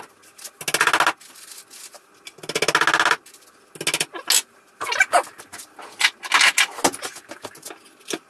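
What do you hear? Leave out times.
Wood glue squeezed from a Titebond squeeze bottle into dowel holes, spluttering out in several short buzzing squirts.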